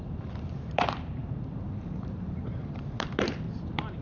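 Baseballs popping into leather gloves: one sharp pop about a second in, then two more in quick succession near the end.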